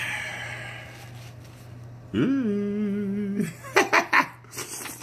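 A man eating slimy okra: a drawn-out sucking slurp, then a held "mmm" hum of enjoyment about two seconds in, followed by a quick run of wet lip smacks.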